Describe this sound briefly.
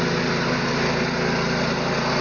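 Cub Cadet 1250 garden tractor's engine running steadily as the tractor drives across a lawn.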